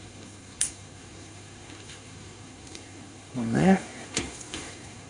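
Plastic cable clip and spiral-wrapped cables being handled and fitted by hand: a sharp click about half a second in, then light ticks. Short wordless voice sounds about three and a half seconds in and at the end, over a steady low hum.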